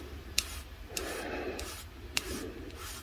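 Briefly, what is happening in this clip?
Pigment ink pad swiped lightly over embossed cardstock, inking the raised lines: a few faint, soft rubbing strokes with the odd tiny click between them.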